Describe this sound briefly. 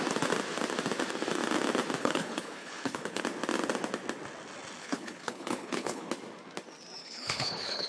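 Aerial fireworks display: a rapid, dense barrage of bangs and crackles as shells burst overhead.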